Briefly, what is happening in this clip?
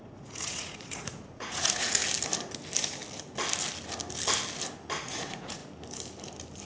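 Crunchy foam-bead slime being pressed and squeezed by hand, giving a quick series of crackling, crunching bursts as the beads pop and rub together.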